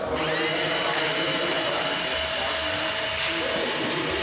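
A steady, blower-like hiss with a faint steady whine on top. It starts suddenly and holds evenly.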